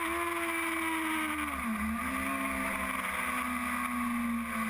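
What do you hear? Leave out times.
BMW S1000RR's inline-four engine at racing speed, heard on board over rushing wind. Its pitch climbs and falls slowly as the rider accelerates and backs off.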